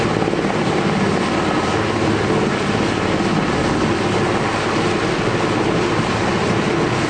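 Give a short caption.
Super Puma helicopter hovering low while it lifts a car on its cable, its rotor and twin turbines making a loud, steady noise without a break.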